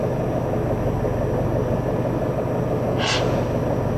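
A low, steady hum inside a parked car, with one short breath from the man about three seconds in.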